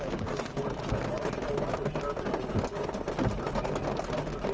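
Rain and small hail hitting the car's roof and windshield, a dense, steady run of small ticks, heard from inside the car.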